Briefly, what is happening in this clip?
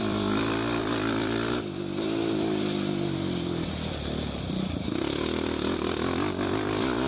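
Yamaha YFZ450 quad's single-cylinder four-stroke engine revving hard under way. Its pitch climbs again and again as it pulls through the gears, broken by several brief drops where the throttle is chopped.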